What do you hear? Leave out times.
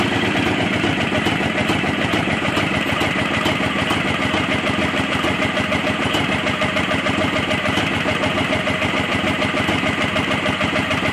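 A 2005 Honda VTX 1300's V-twin engine idling steadily while warming up from cold in winter.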